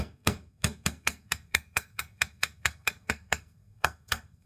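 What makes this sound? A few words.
knife batoning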